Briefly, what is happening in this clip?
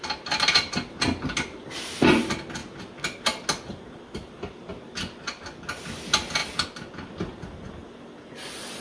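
Irregular metal clicks, taps and knocks from the parts of a HydroVac vacuum brake booster being fitted together by hand.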